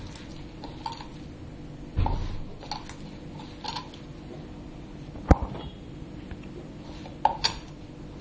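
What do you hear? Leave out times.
Hand kneading wheat flour dough in a bowl: several dull thumps as the fist presses the dough against the bowl.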